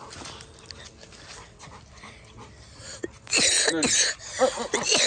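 Dog panting hard: a quick run of short, breathy huffs that starts about three and a half seconds in.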